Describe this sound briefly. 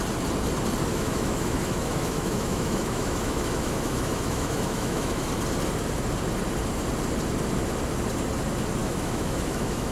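Steady low rumble and hiss of background road noise, with a few faint clicks.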